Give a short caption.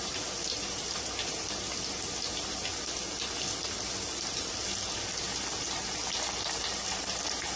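Breaded potato cheese balls deep-frying in hot oil: a steady high sizzle with frequent small crackles and pops.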